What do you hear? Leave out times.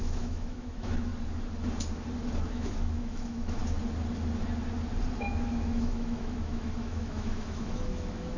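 Interior of a 2012 Nova LFS city bus under way on a wet road: a steady engine and drivetrain drone over a low rumble, with a few brief rattles.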